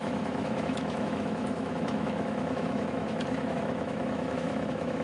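Sailboat's inboard auxiliary engine running steadily under way, a constant drone.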